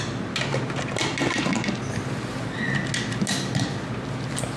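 Light, irregular clicks and clinks of things being handled in a kitchen, with the loudest knocks about three and a half seconds in.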